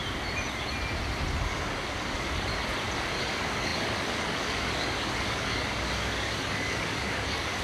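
Steady outdoor background rush, such as distant traffic or wind, with a few faint bird chirps.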